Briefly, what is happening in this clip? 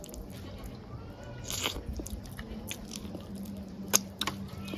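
A person chewing mouthfuls of rice and dal eaten by hand, with many short mouth clicks.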